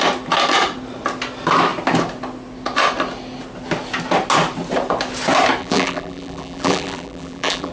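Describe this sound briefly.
Steel lid of a sealed 7.62×39 mm ammunition spam can being punched and pried open along its rim with the can's own metal opener tool.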